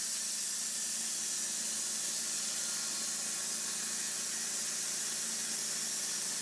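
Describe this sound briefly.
Honda petrol engine of a portable bandsaw mill running steadily while its band blade saws lengthwise through a wooden beam, a continuous engine drone under a hissing, squealing cutting noise.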